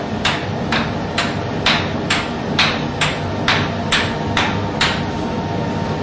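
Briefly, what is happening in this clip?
Two heavier thumps.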